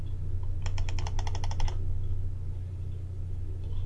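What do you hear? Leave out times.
Computer keyboard keystrokes and clicks.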